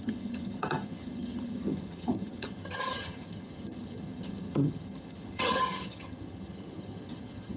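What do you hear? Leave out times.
A spatula knocking and scraping against a frying pan and a ceramic plate as pieces of fried banana-oat pancake are lifted out and laid down.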